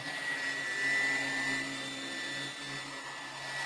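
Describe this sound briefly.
Upright bagged vacuum cleaner running over carpet: a steady motor hum with a high whine, its loudness swelling and dipping gently as it is pushed back and forth.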